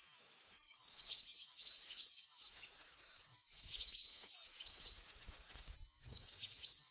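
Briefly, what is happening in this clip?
Recorded bird calls played loud as a trapping lure.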